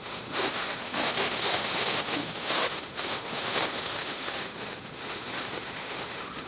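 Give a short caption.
Crinkly rustling.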